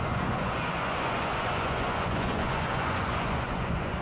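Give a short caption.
Small surf breaking and washing up the sand at the water's edge, steady throughout, with wind on the microphone.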